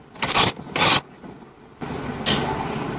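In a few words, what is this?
knitting machine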